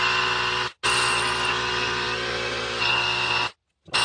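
Air compressor running steadily, with air hissing as it pumps a tractor tyre up towards 22. The sound cuts out abruptly twice, briefly about a second in and for about half a second near the end.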